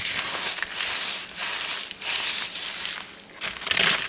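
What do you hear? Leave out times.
Pink moulded cornstarch shapes crushed between the fingers: irregular dry crunches and crumbles, with sharper snaps as pieces break.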